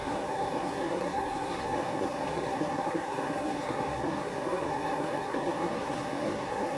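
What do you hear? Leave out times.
Steady mechanical hum and hiss of room background noise, unchanging throughout.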